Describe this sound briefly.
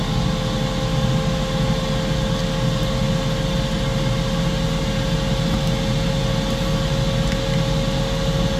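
Ninja Foodi 5-in-1 indoor grill starting to preheat.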